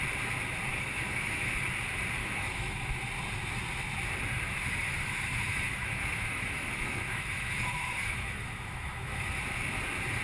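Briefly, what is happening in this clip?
Steady wind rushing over a GoPro's microphone during parachute canopy flight.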